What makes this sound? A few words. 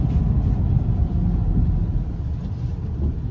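bus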